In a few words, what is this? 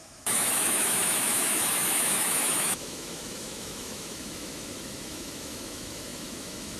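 rushing water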